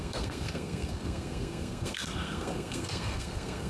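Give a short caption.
Close-up mouth sounds of a person eating battered fried food: bites and wet chewing, with several short sharp clicks spread through.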